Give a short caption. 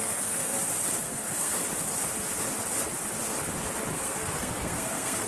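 Sikorsky S-61 helicopter in flight.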